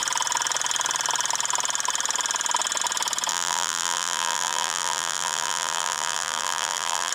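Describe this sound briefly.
A toy steam engine drives a small belt-driven grinding wheel with a steel rod held against it to throw sparks, giving a steady whine with hiss.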